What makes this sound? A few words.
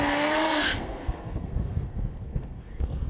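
car engine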